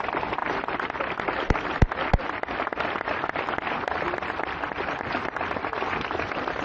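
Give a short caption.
Audience applauding, a dense steady clapping that stops as the speaker begins.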